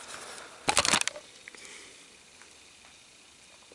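Handling noise as a pistol is taken out of its hard plastic case: a quick run of sharp clicks and knocks about half a second in, then a few faint ticks.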